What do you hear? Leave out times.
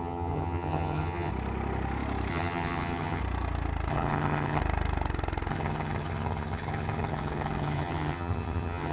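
Massey Ferguson tractor's diesel engine running under load as it drives over piled paddy straw to thresh the grain. The level rises and falls as the tractor moves about.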